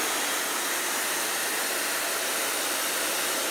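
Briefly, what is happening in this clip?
Handheld hair dryer running steadily, a continuous rush of blown air.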